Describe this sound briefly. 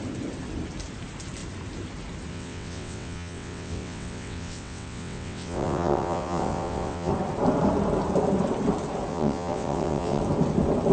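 Thunderstorm: steady rain falling with thunder rumbling.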